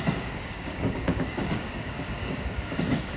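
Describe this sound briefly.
Tobu Railway electric train running along the line, heard from the driver's cab: a steady rumble of wheels on rail, with sharp clicks now and then as the wheels pass rail joints and a thin steady high tone.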